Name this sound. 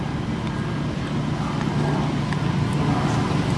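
vehicle engine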